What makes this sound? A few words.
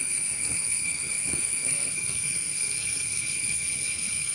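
insects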